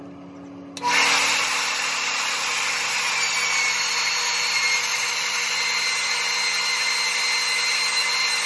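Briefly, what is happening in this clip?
Magnetic-base drill boring into the steel column of a shop press.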